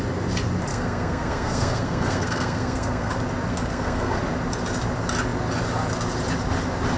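Steady low machinery hum aboard a drilling ship, with a few light clicks from handling sediment core samples.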